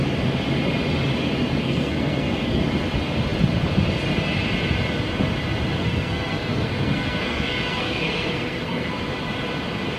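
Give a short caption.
DB class 101 electric locomotive hauling Intercity coaches slowly over a steel railway viaduct: a steady rolling rumble with faint steady high tones above it.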